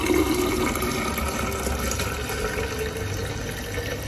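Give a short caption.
Milk mixture for homemade raib (yogurt) poured in a steady stream from a saucepan into a glass jug, with a faint note that rises slowly as it goes.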